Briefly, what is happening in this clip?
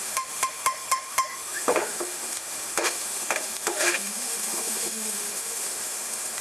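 Chopped onion, garlic, ginger and green chillies being sautéed in hot oil in a non-stick frying pan, sizzling steadily. A steel spoon stirs them, scraping and clicking against the pan in bursts.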